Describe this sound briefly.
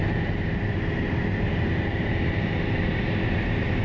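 Steady, loud drone of a light single-engine propeller plane's engine and propeller, heard from inside the cockpit in level flight.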